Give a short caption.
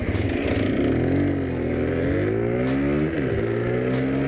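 Zontes 125 motorcycle's single-cylinder engine accelerating under load.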